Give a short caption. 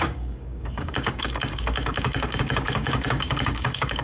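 Keychron K6 mechanical keyboard being typed on rapidly, a dense run of key clacks.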